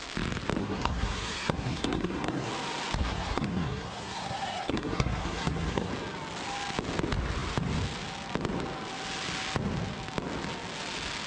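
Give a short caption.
Fireworks display: a continuous barrage of launches and aerial shell bursts, dense rapid bangs one after another without a pause.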